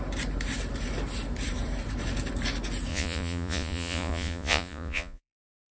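Black Sakura Gelly Roll gel pen scratching over textured, paint-covered paper as flower outlines are drawn, with faint small scrapes and rubs from the hand. The sound cuts off suddenly near the end.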